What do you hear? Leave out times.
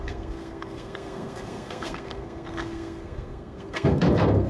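A round wooden tabletop being dragged out of a steel dumpster: scattered small knocks and steps.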